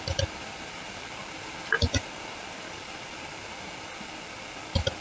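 A computer mouse clicking a few times against near silence: one click, a quick cluster of clicks about one and a half seconds in, and a pair near the end.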